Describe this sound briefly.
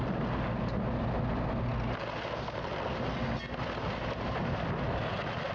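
Case tracked excavator's diesel engine running under load as its bucket tears into a wood-frame house, with wood and siding cracking and splintering and sharp cracks now and then.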